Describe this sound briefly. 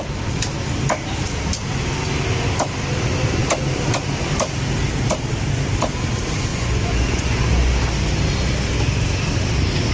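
Cleaver chopping a roast Peking duck on a wooden chopping block: sharp, irregular chops, a pause.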